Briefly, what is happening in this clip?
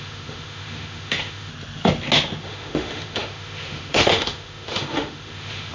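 Irregular sharp clicks and knocks of kitchen utensils being handled, about ten in all.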